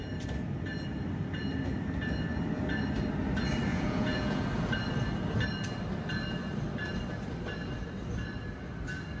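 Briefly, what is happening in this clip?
A train running on the tracks close by: a steady rumble of wheels on rail, with faint high-pitched tones and scattered clicks.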